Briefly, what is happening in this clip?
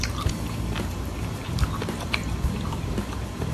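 A person chewing food with her mouth closed, close to the microphone, with many small irregular wet mouth clicks.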